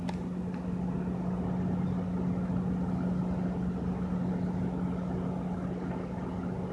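Steady low rumble of a vehicle engine idling, heard from inside a car, with a held low hum that stops near the end.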